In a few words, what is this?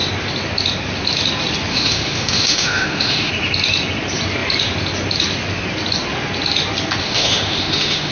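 chirping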